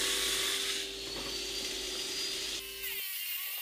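Homemade table saw's spinning blade cutting through a wooden board, a steady running sound with a few held tones. It weakens after about a second and changes abruptly and gets quieter near the end.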